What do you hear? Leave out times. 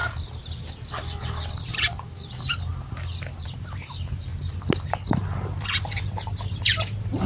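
Heera aseel hen clucking softly while foraging.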